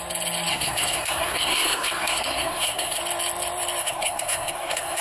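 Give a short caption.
Handheld two-stroke gas edger running while edging along a sidewalk.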